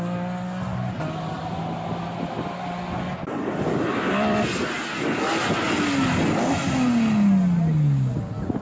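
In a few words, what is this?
rally car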